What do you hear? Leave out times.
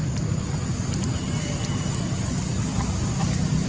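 Steady low rumble of outdoor background noise, with a faint steady high hiss above it and an occasional faint short chirp.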